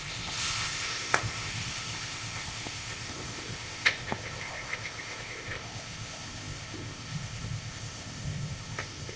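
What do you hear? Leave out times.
A metal spatula scraping and clinking against a steel wok as pork, broccoli and carrots are stir-fried, over a steady sizzle of hot oil.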